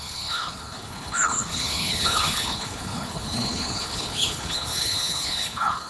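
Wild birds calling: a few short, arched calls about a second apart, with higher chirps from other birds, over a low steady background rumble.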